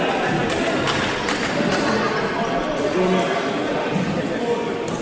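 Futsal play on a hardwood court in a large indoor hall: scattered sharp ball kicks and footfalls over faint players' voices.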